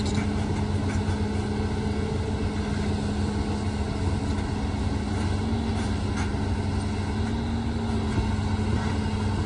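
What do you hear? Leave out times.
Hitachi crawler excavator's diesel engine running steadily with a constant pitch as it digs sand around a stuck dump truck.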